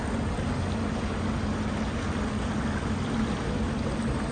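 A sailing yacht's inboard engine runs steadily while under way at low speed, a constant low drone mixed with the wash of water along the hull.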